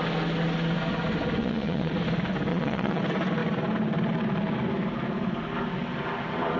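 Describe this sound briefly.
NH90 military helicopter flying overhead: its twin turbine engines and main rotor make a steady, loud drone with several held tones that shift slightly in pitch as it passes and banks away.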